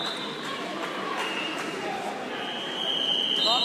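Many voices talking and calling at once in a large, echoing hall. A steady high-pitched tone comes in about halfway through and holds.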